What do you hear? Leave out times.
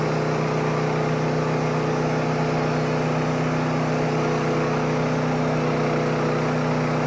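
Wood-Mizer LT15 portable band sawmill sawing through a dry eastern red cedar log, its engine running at a steady pitch under load.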